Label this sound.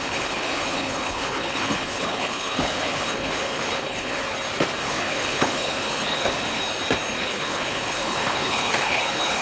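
cat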